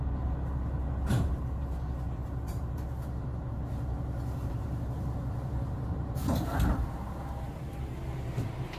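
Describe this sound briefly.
A vehicle's engine running steadily with a low hum.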